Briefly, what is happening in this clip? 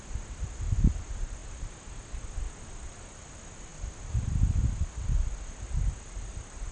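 Steady high-pitched chorus of crickets.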